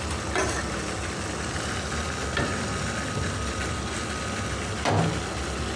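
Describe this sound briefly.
Kitchenware handled over a steady hiss: a few separate sharp knocks of a steel pot lid and pans.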